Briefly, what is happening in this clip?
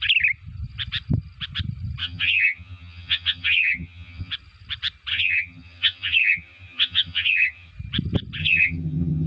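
Sooty-headed bulbul calling over and over.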